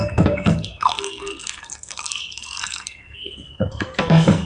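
A plastic stirring rod working liquid around in a glass beaker, giving small drips, splashes and light clinks. It is mixing freshly added water into a sulfonated castor oil (Turkey red oil) batch.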